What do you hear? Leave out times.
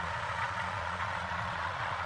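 New Holland CX combine harvester with a Geringhoff corn header running under load while harvesting grain maize: a steady drone of engine and threshing machinery that holds an even level.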